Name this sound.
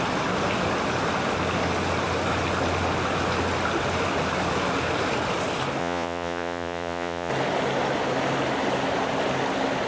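stream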